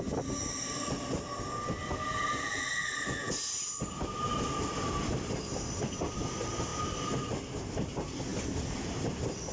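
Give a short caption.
LNER Class 800 Azuma train moving off along the platform: a steady rumble of wheels on rail with high whining and squealing tones, and several sharp clacks as the wheels cross rail joints.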